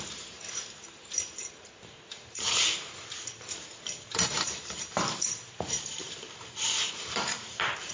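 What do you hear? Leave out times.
Hands kneading and squeezing crumbly semolina dough in a steel bowl: irregular soft knocks and scrapes against the metal bowl, with light metallic clinks.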